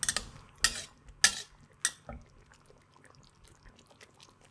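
Metal spatula scraping and striking a wok in five quick, ringing strokes a little over half a second apart, then faint light clicks.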